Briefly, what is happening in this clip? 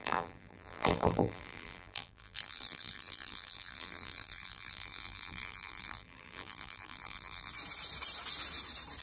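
Diamond honing paddle scraped in quick back-and-forth strokes along the steel blade of a TwoCherries drawknife during its initial sharpening, a steady rasping hiss.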